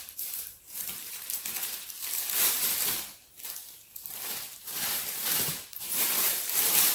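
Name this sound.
plastic bag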